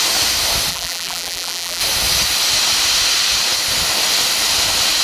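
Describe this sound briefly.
PrimeWeld CUT60 60-amp air plasma cutter with its IPT-60 torch cutting through 3/4-inch mild steel at full 60 amps on 220 V. The plasma arc and air jet blasting through the kerf make a steady, loud hiss.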